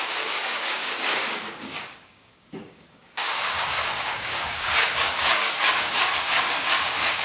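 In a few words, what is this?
sanding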